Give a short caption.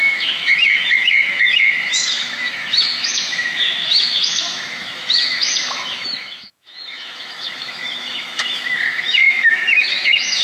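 Small birds chirping and twittering, many short calls overlapping, against a faint outdoor background.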